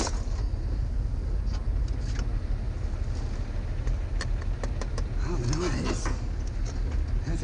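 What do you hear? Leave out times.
Scrap metal and junk being unloaded from a trailer by hand: scattered clanks and knocks as pieces are pulled off and dropped onto the ground, over the steady low rumble of an engine running.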